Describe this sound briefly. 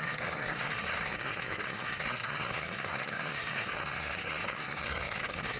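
Motorcycle engine idling steadily.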